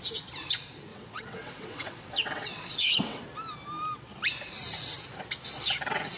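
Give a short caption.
Flurries of short, high-pitched chirps and squeaks in several bursts, with a few lower rising-and-falling calls among them.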